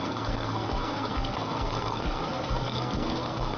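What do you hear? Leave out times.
A LEGO train's electric motor running.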